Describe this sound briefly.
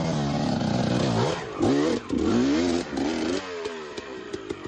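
Dirt bike engine running steadily.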